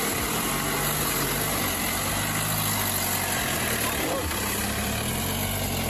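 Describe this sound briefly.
Mahindra Bolero's engine revving under load while the SUV is stuck in deep mud, its wheels spinning and throwing mud.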